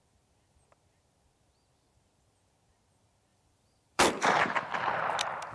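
A single shot from an 11mm Mauser Model 71/84 service rifle about four seconds in, ringing out for over a second. It is followed by a quick run of sharp metallic clicks as the bolt is worked.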